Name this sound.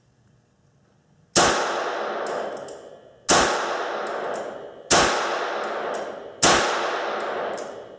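revolver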